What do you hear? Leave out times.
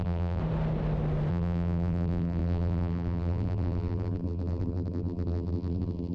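Motorcycle engines.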